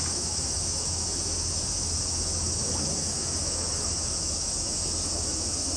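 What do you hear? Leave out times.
A dense, steady, high-pitched insect chorus shrilling without a break, with a low steady rumble underneath.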